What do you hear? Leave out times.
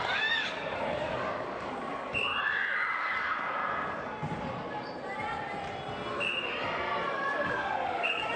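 High-pitched voices of girls and spectators calling out and chattering, echoing in a gymnasium during volleyball play.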